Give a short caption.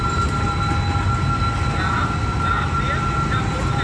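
Railway level-crossing warning alarm sounding steadily, with the engines of motorbikes passing close by.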